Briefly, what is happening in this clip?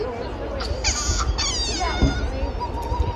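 Distant voices of people climbing the rock slope.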